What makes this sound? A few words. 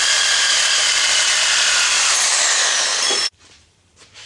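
drill press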